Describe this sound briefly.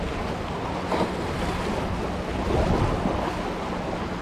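Sea surf washing against the shore, with wind noise on the microphone.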